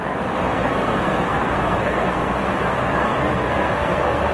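Steady rushing noise of a heavy rainstorm, with a low rumble underneath, fading in at the start.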